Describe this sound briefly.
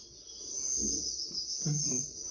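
Cricket chirping like an autumn bell cricket.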